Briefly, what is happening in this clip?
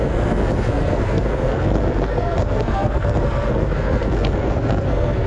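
Steady wind rumble buffeting the microphone of a bicycle-mounted camera riding at race speed in a bunch of road cyclists.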